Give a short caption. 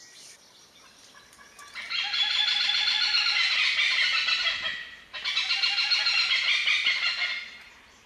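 Oriental pied hornbill calling loudly.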